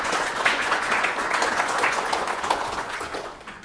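Audience applauding, with many quick claps, dying away near the end.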